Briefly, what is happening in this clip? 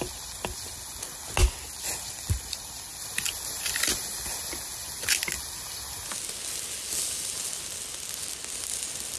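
A knife whittling a wooden stick.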